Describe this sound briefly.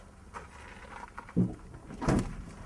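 Car rear hatch being opened: a dull thump.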